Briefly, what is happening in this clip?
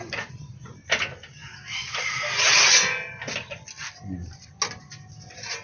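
Hand-operated sheet-metal bending brake being worked.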